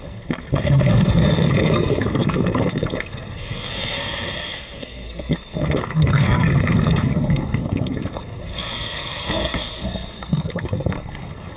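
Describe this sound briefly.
Scuba diver's regulator breathing underwater.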